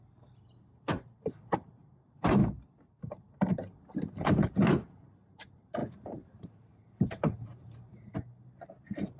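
Plastic trim clips of a 200 Series Toyota LandCruiser's rear side trim panel snapping loose one after another as the panel is flexed away from the body. Irregular sharp snaps, the loudest about two and four and a half seconds in.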